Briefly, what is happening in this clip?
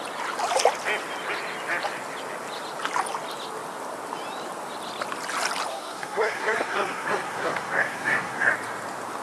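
Small waves washing over a pebble beach as a steady hiss.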